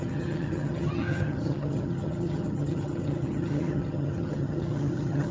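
Colored pencil shading on paper: quick, rapid back-and-forth scratching strokes, faint over a steady low background hum.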